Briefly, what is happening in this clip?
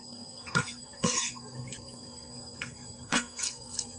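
Eating sounds: sparse, faint clicks and taps of a metal spoon on a plastic plate and of stir-fried clam shells being handled, with a few sharper clicks and chewing mouth sounds.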